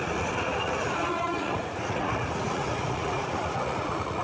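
A vehicle horn sounds once, briefly, about a second in, and stops with a sharp click, over a steady hubbub of traffic noise.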